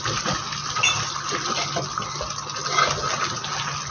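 Wooden spatula stirring a thick curry of chicken and potato pieces in a square pan, with a sharp knock about a second in and a few smaller knocks later, over a steady low hiss.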